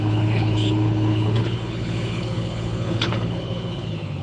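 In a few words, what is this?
backhoe loader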